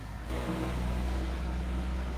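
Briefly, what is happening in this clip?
Road traffic going by, with a heavy motor vehicle passing close.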